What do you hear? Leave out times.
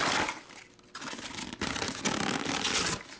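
Plastic shrink wrap and foil-wrapped trading card packs crinkling and tearing in irregular bursts as sealed card boxes are unwrapped and opened by hand.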